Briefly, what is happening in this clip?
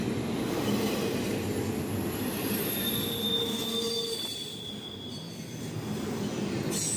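Double-stack intermodal freight cars rolling past close by: a steady rolling noise of steel wheels on rail, with high wheel squeals coming and going, some sliding in pitch.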